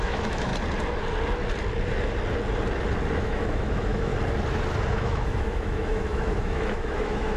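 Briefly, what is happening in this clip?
Mountain bike rolling fast downhill on a dirt road: tyres rumbling over the dirt and loose stones, the bike rattling, with wind on the microphone, a steady loud din.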